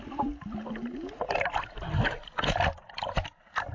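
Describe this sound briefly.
Seawater sloshing, gurgling and splashing against an action camera's waterproof housing as it bobs between underwater and the surface, with sharp clicks and bubbling.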